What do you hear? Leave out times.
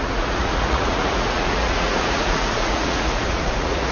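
Gulf surf breaking and washing up a shallow sandy beach, the rush of water swelling and easing wave by wave, with wind rumbling on the microphone.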